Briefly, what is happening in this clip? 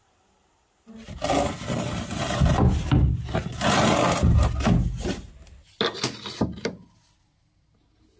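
Handling noise as a laminate flooring plank and a steel ruler are slid and set down on the floor: several bouts of rubbing and scraping with light knocks.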